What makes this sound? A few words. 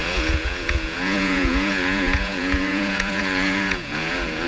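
motorcycle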